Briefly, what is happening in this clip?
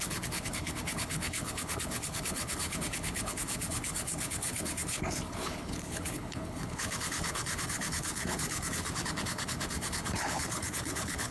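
Hand-sanding with a small piece of 320-grit sandpaper on the bite plate of a metal mouthpiece: rapid back-and-forth scraping strokes, broken by a few short pauses. At this stage the sanding removes the scratches left by the coarser 220 grit.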